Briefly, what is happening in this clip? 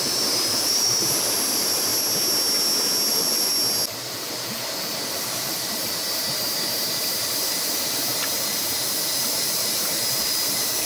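Forest insects buzzing in a steady high-pitched drone over an even hiss. The drone shifts abruptly in pitch and level several times.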